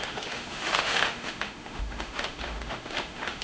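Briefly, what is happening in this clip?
Nylon fabric rustling and crinkling with scattered small clicks, as a fabric cover is worked by hand over a plastic frame end and its zipper, with a few louder spells of rustling.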